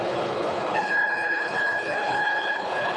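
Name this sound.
model train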